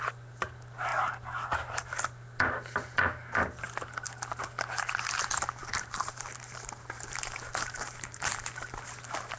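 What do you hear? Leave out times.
A foil trading-card pack wrapper being torn open and crinkled by hand: irregular crackling.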